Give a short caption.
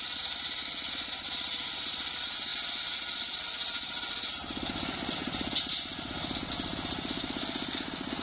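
Homemade engine-driven circular saw bench running steadily while its blade rips an acacia log lengthwise.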